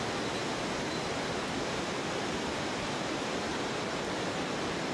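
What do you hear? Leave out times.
Whitewater river rapids rushing steadily, an even, unbroken noise of churning water.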